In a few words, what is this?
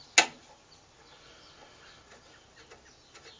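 screwdriver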